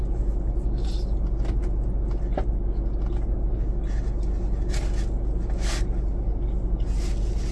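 Steady low hum inside a car cabin, with faint mouth clicks and smacks of someone chewing a bite of burger.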